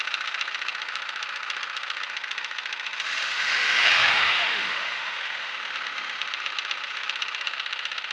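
Car engine running with a rapid, even ticking or tapping from inside the engine, the fault the owner is asking about. It swells louder for a moment about halfway through.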